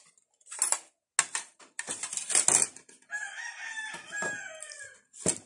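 Loud wet slurps and sucks as cooked snails in coconut sauce are sucked from their shells, with sharp clicks of a spoon on a steel bowl. About three seconds in, a rooster crows once, a call of nearly two seconds that drops at the end.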